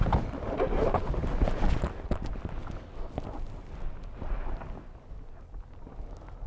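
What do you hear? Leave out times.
Knocks, bumps and footsteps of people moving and handling gear on a fiberglass bass boat's deck.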